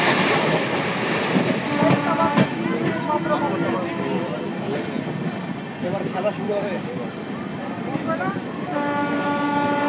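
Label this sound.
train horn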